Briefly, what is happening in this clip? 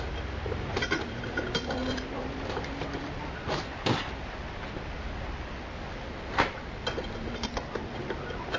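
Irregular clinks, taps and knocks of small metal screws and spacers and a screwdriver against a cast aluminium plate as it is screwed onto a light fitting, some with a short metallic ring.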